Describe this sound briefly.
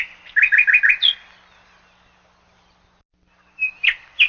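Small songbird chirping.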